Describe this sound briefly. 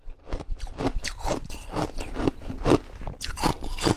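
Pink slushy ice being bitten and crunched close to a clip-on microphone, with a metal spoon scraping through crushed ice in a plastic tub. A dense, unbroken run of crunches and crackles.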